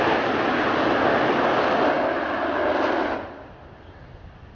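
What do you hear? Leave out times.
Twin J79 turbojets of an F-4EJ Kai Phantom running on the ground, a loud steady jet roar.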